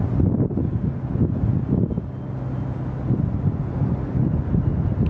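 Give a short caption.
Wind buffeting the microphone in gusts, over a steady low hum.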